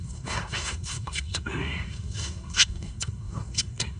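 Close-up eating sounds: a man biting and chewing crunchy food, with a series of sharp crunching clicks, over a steady low rumble.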